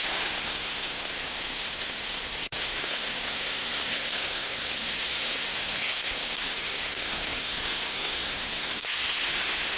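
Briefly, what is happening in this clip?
Seasoned boneless chicken leg pieces sizzling on a wire grill grate over wood embers, with scattered crackles and pops. The sizzle swells louder in stretches as pieces are laid on and turned.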